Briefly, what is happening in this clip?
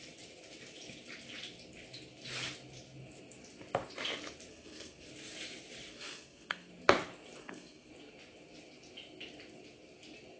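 Scattered clicks and knocks of spice containers being handled and set down on a kitchen counter, with a few brief soft rattles of seasoning being shaken out.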